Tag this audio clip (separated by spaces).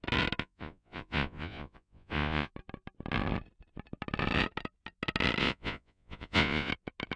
contact-mic guitar noise scrape